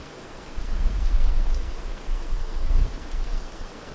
Soundscapes > Nature
Summer rainstorm with thunder
Heavy rain on tarmac with thunder, a couple of cars pass by on wet road.
thunderstorm, nature, rainstorm, rain, thunder, weather, lightning, storm, field-recording